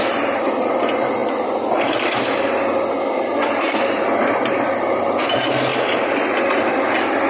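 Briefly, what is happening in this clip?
Komatsu PC200-7 hydraulic excavator at work: its six-cylinder diesel running under load, with a high whine that rises and falls in waves as the boom and bucket move, and several sharp metal clanks.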